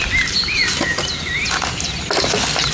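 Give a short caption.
Runs of quick, light metallic clinking and clicking.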